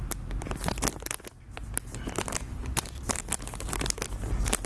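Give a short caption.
Crinkly plastic pouch of a squishy toy being handled and torn open, an irregular run of crackling rustles and sharp clicks.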